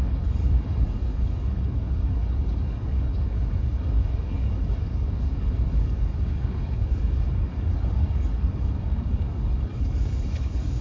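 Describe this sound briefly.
Steady low road-and-engine rumble of a car driving through city streets, heard from inside the car.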